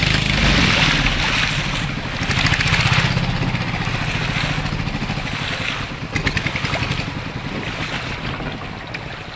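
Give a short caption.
An engine running steadily.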